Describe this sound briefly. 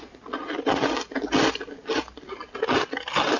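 Close-miked crunching and chewing of food, a dense run of crackly bites and crunches throughout.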